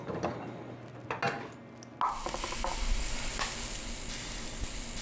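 Hot olive oil poured from a metal ladle into a bowl of raw shredded potato, onion and egg, sizzling loudly and steadily from about two seconds in as the batter starts to cook. A few sharp clinks of the ladle come before and during it.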